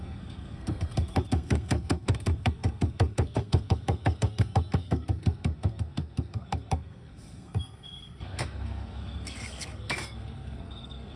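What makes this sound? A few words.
dough patting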